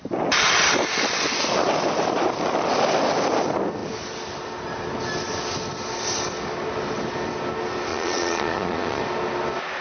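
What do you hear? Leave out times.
Wind rushing over a camcorder microphone while skiing down a snowy slope, in swells that rise and fall with several abrupt changes.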